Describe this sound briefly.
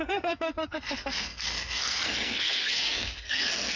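Arrma Talion electric RC buggy driven in repeated hard throttle bursts: its brushless motor and drivetrain whine while its tyres spin on loose dirt and gravel, with short let-offs between runs.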